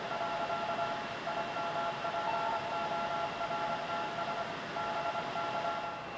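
Morse code (CW) signals sounding as several high tones at different pitches, keyed on and off in irregular dots and dashes over a steady hiss; the keying stops shortly before the end and the hiss continues.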